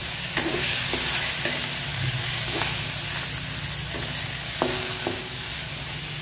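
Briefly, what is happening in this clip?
Catfish pieces in curry paste frying with a steady sizzle in a stainless steel wok, stirred with a wooden spatula in repeated scraping strokes.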